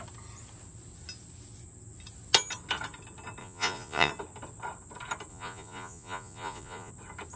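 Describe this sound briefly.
Irregular metal clinks and clicks of mower blades and blade bolts being handled and started onto the spindles under a zero-turn mower deck, with a few sharper knocks. A steady high insect chirr runs behind.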